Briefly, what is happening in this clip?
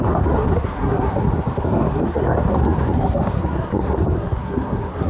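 Strong gusty wind blowing across the microphone: a loud, low buffeting that rises and falls irregularly with the gusts.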